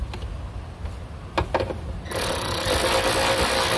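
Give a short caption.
Ryobi cordless power driver running the mounting bolts of a replacement windshield wiper motor into the cowl.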